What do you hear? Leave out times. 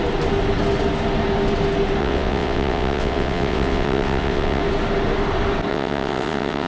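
Inside a moving London double-decker bus.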